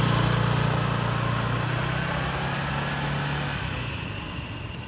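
Motor scooter engine running as the scooter pulls away, its steady hum fading as it rides off and dropping out about three and a half seconds in.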